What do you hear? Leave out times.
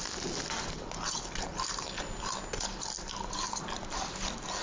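Close-miked biting and chewing of a crusty sesame-seeded bun: many sharp crunches of the crisp crust over steady chewing.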